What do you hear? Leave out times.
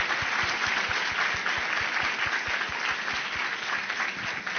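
Audience applauding.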